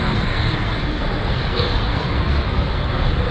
Daming Rd., Lukang Township - Walking in the market
Walking in the market, Shopping Street
Changhua County, Taiwan, 15 February 2017